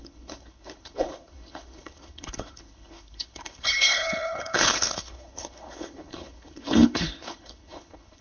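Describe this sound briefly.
Close-miked eating by hand: chewing and crunching with many small wet mouth clicks.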